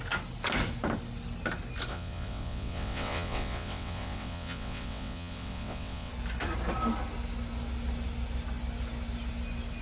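A loud sharp click about half a second in, with a few lighter clicks around it and one more near the middle, over a steady low hum.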